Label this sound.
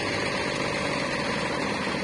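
tractor engine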